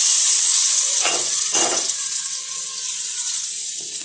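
Hot mustard oil poured onto a spiced curd-and-besan marinade, sizzling on contact. The sizzle is loudest at first and dies away gradually over a few seconds, with a couple of short knocks about one and a half seconds in.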